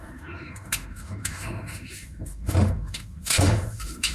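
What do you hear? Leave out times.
Clicks and knocks from a handheld plastic vegetable slicer with steel blades, as a vegetable is pressed and cut through it over a pot. The clicks come irregularly.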